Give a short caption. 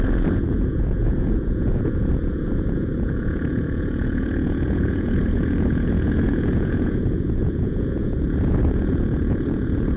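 Motorcycle engine running at a standstill.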